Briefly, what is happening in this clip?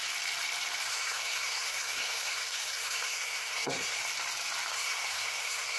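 Chicken pieces and sliced garlic sizzling in hot oil in a stainless steel saucepan while being stirred, a steady hiss.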